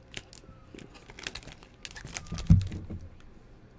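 Foil trading-card pack wrapper crinkling and crackling in the hands as it is opened and the cards come out, with a soft thump a little before three seconds in.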